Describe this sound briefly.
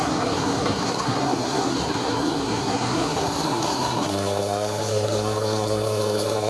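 Ford 9600 tractor's turbocharged six-cylinder diesel working hard under load as it drags a weight-transfer pulling sled, a steady engine note throughout.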